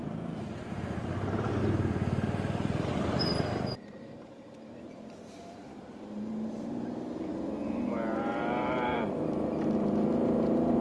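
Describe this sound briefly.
A vehicle engine running and building up as the vehicle drives along a road, heard from on board.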